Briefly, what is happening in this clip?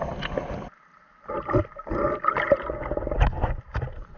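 Muffled underwater water noise through a submerged action camera.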